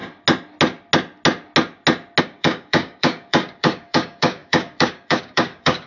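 Hammer striking a steel chisel in a steady run of quick blows, about three a second, each ringing briefly. The chisel is driving the old lower bearing inner race off a Yamaha R1 steering stem, worked round the race to get it moving.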